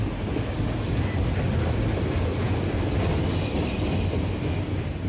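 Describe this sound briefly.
Empty Union Pacific autorack freight cars rolling past, a steady rumble of steel wheels on the rails.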